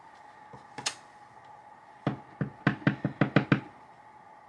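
Clear acrylic stamp block knocking and tapping on the work surface while a stamp is inked and pressed onto paper. There is a single knock about a second in, a quick run of about eight taps in the middle, and one more knock near the end.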